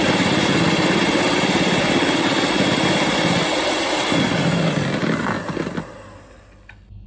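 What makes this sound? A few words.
hand mixer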